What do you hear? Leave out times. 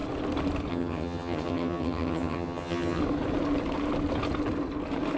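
A 2019 Trek Roscoe 8 hardtail mountain bike rolling fast down a dirt singletrack. It makes a steady whirring hum with a constant low rumble of wind on a chest-mounted camera, and scattered knocks and rattles as it goes over roots and bumps.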